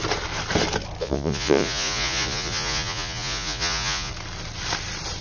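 Cardboard box and packing rustling and scraping as it is handled and opened and a new pump is pulled out of it, with a few sharp crinkles about a second in.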